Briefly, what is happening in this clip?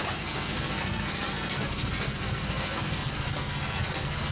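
Sawmill engine running steadily at idle with a regular low pulse, no wood being cut.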